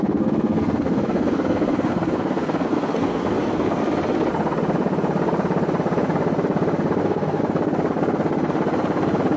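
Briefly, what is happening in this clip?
Helicopter in flight, heard from on board: a steady engine and rotor drone whose low hum shifts slightly in pitch now and then.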